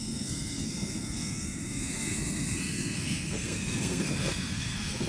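Jet engines of an Airbus A320-family airliner running as it rolls along the runway, a steady, loud rushing noise that grows slowly louder. Uneven rumbles near the end sound like wind on the microphone.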